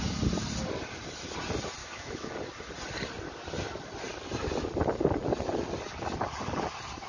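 Water jet from a washer hose spraying the underside of a car, hissing and splattering unevenly as it hits metal and splashes into the wash pit.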